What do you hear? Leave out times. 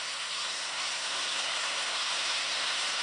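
HO scale model freight train rolling past on its track, the metal wheels on the rails making a steady hissing rolling noise.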